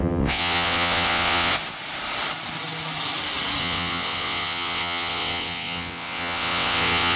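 Angle grinder switched on about half a second in, its disc grinding into the steel bar of a branding iron with a steady high whine and a rasp. Near the end its pitch falls as the disc winds down.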